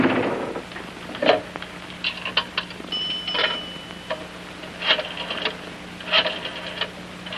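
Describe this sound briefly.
A coin pay telephone being used.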